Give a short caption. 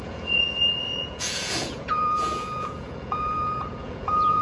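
Freightliner M2 sweeper truck's diesel engine running.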